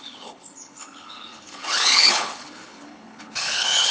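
Electric motor of a radio-controlled toy car whining in bursts as it is driven: a rising whine about two seconds in, then a steadier high whine from about three and a half seconds.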